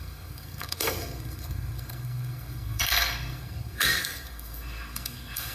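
Small plastic slime container being handled and opened: two sharp clicks of the plastic lid, about a second and a half and three and a half seconds in, with a short scraping rustle just before the second, over a low steady hum.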